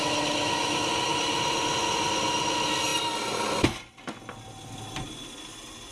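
Bandsaw cutting through a block of cured epoxy resin and wood: a loud, steady whine with many tones. About three and a half seconds in there is a sharp knock, and the sound drops to a quieter run with a few ticks.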